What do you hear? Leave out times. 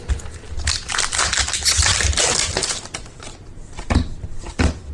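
Foil trading-card pack wrappers being torn open and crinkled, in several separate bouts of tearing and rustling. Between the bouts, short clicks and slides of cards being handled.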